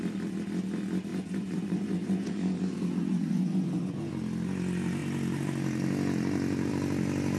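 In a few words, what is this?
motorcycle exhaust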